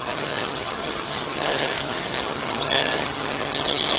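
Steady wind and rolling noise from a moving bicycle, picked up by the rider's camera microphone, with a few faint high chirps in the middle.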